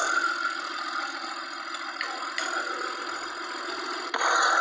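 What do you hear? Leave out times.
Peugeot ES9A V6 petrol engine running steadily during a coolant-flow check of the water pump.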